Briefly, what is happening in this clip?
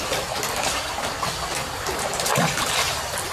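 Water trickling and lightly splashing.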